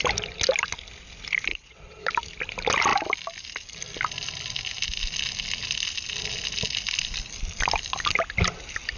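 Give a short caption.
Underwater ambience through a waterproof camera housing: a steady hiss with faint steady tones.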